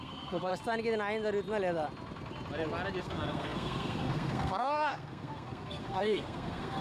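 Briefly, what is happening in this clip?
A man talking in Telugu over steady street traffic noise. A motor vehicle's engine runs nearby.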